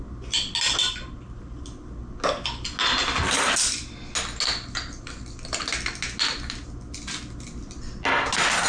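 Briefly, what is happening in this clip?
Metal measuring spoons clinking and scraping against a glass spice jar as chili powder is scooped out, in scattered clicks and scrapes.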